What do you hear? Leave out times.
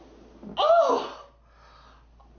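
A man's exaggerated, anguished vocal cries.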